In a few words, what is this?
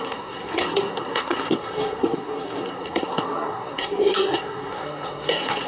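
spoon and pot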